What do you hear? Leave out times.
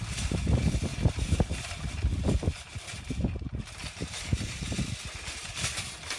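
Wire shopping cart loaded with bags rattling and rumbling unevenly as it is pushed over parking-lot asphalt.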